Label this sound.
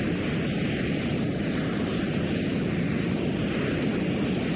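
jet engine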